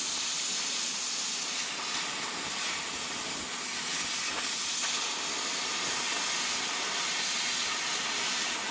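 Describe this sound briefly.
Oxy-acetylene cutting torch hissing steadily as its jet of oxygen cuts through a steel plate.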